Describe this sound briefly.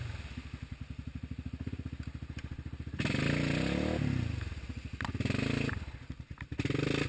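Yamaha Grizzly ATV engine revving up and down as it churns along a muddy, water-filled trail.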